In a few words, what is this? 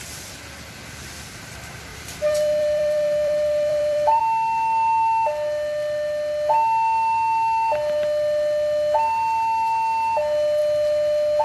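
crossing siren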